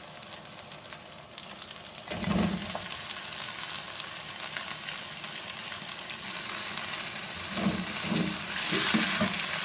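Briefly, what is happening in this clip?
Food sizzling in hot oil in a wok while a wooden spatula stirs it, with scattered knocks of the spatula against the pan.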